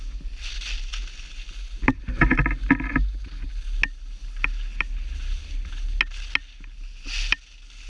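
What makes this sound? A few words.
skis on snow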